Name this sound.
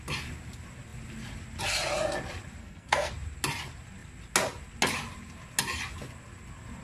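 ladle stirring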